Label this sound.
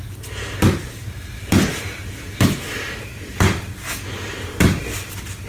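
boxing gloves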